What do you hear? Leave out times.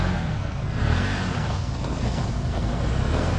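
Side-by-side UTV engine running hard, its revs rising and falling again and again.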